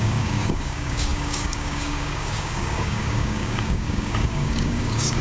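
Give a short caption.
Steady low motor rumble, like an engine running, with a few faint light clicks now and then.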